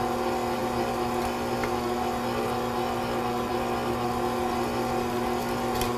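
A 600-watt Smeg stand mixer running at a steady speed with its flat beater turning cookie dough: an even motor hum with a few faint ticks near the end.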